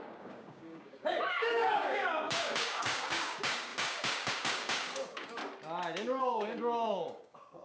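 A rapid string of about a dozen shots from a training gun, four or five a second, fired at people in shock vests during a mock home-invasion attack. Frantic shouting and screaming come before and after the shots.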